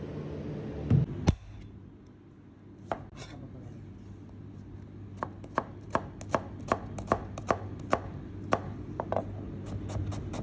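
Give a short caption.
Chef's knife slicing red onion on a plastic cutting board.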